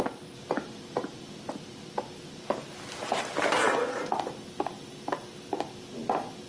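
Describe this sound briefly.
High-heeled shoes walking on a hard floor.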